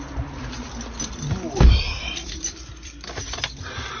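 Someone getting into a car: rustling and small clicks as he settles into the seat, a heavy thump of the car door shutting just under two seconds in, then keys jangling.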